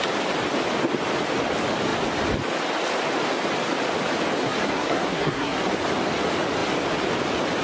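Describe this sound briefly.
Fast, silt-laden river rushing steadily over stones, with a couple of faint knocks from the bike or rocks.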